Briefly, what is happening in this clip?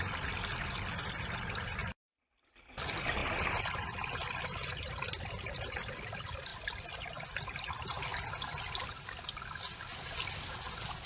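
Shallow brook water trickling at a beaver's stick dam.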